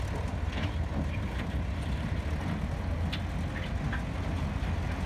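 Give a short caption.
Massey Ferguson 265 tractor's diesel engine running steadily with a low drone, alongside the tractor driving the peanut sieving machine.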